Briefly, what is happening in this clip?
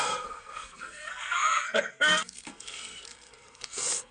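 A man eating extremely spicy fried chicken, taking sharp, hissing breaths and blowing out through his mouth against the heat.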